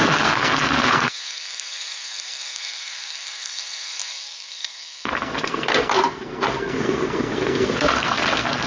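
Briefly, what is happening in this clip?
Kitchen sounds in several short takes: a knife tapping and scraping as it trims carrot on a wooden cutting board, and braised chicken bubbling in its sauce in a frying pan, stirred with a spatula.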